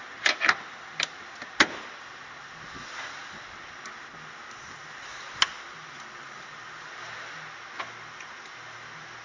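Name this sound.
car repair work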